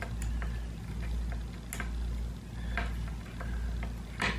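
Light metal clicks and taps as fingers fit the small bolt cam into the scope mount at a Benjamin 392 air rifle's breech, with two sharper clicks, one about two seconds in and one near the end.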